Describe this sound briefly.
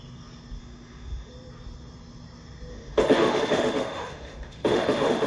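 Film soundtrack heard through a TV speaker: faint outdoor ambience.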